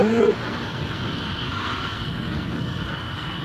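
Small motorcycle running steadily at cruising speed with wind rushing over the camera, heard from the rider's seat. A brief call sounds right at the start.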